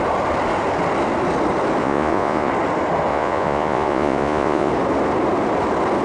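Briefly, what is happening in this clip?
Keio Line electric commuter train passing through a station at speed without stopping.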